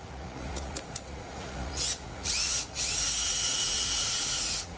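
Cordless drill boring a hole through a plastic intake air duct. The motor whines up in two short blips, then runs steadily for about two seconds.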